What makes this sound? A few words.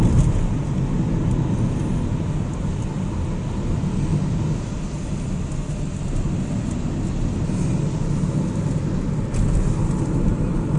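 car interior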